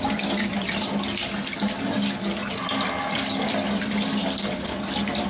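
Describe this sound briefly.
Tap water running into a stainless steel sink and splashing over a sturgeon fillet as hands rub it under the stream, rinsing off the leftover brine spices and slime from the skin.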